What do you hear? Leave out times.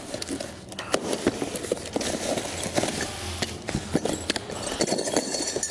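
Small cardboard carton being cut open with a box cutter and handled: cardboard and packing tape scraping and crackling, with many sharp clicks and knocks.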